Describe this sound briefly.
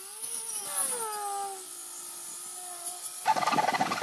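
Angle grinder with a cut-off disc cutting an opening in a sheet-metal panel: its motor whine sags and recovers in pitch as the disc bites.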